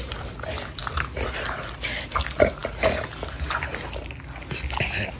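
Chocolate Labrador chewing food, with irregular crunches and mouth clicks; the loudest crunch comes about two and a half seconds in.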